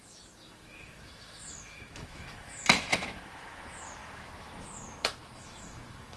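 A front screen door knocking open and shut about two and a half seconds in, with a sharp latch click a couple of seconds later. Small birds chirp with short falling calls throughout.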